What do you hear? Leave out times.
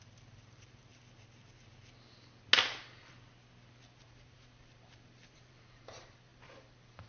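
Hands working small repair tools on iPhone 6 parts: faint fine scratching as a metal pick cleans the home button.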